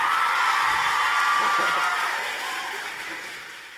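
Audience applauding and cheering, with high-pitched shrieks and whoops over the clapping, fading away over the last second or so.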